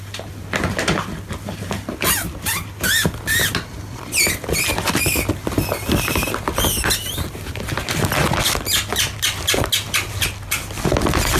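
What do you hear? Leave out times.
Chihuahua puppies scrabbling and rustling about in a plastic laundry bag full of clothes: scratchy patter and crinkling.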